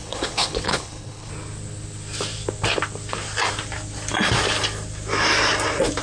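Scattered knocks, scrapes and crunches of a person shifting about in a cramped crawlspace, with one sharper knock about half a second in and a stretch of scratchy shuffling near the end.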